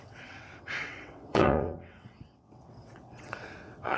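A single hard knock on metal about one and a half seconds in, ringing briefly before it fades, with a soft breath shortly before it.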